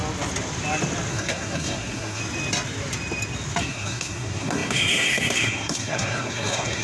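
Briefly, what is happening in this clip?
Busy street-stall ambience: people talking in the background and traffic passing. Steel spoons click and scrape against steel trays and plates while chickpeas are served.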